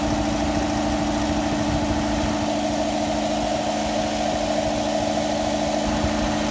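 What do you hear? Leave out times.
Campbell Hausfeld 60-gallon vertical air compressor running, its electric motor driving the pump with a steady hum.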